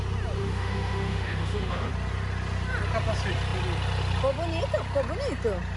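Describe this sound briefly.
Triumph Tiger three-cylinder motorcycle engine idling steadily, a low even hum.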